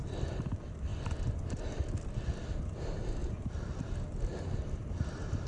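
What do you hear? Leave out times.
Wind rumbling over the microphone and the bicycle's tyre and road noise while riding, steady throughout.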